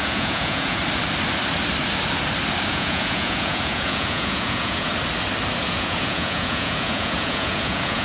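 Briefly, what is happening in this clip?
Steady, unbroken rush of falling and fast-flowing water at the Manavgat waterfall, a wide, low cascade spilling over a rock ledge into the river.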